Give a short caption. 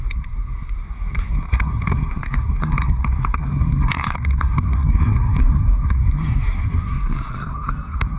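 Wind rushing over a GoPro camera on a flying kite's strut: a steady low rumble, with a wavering thin whistle that comes and goes and scattered sharp clicks.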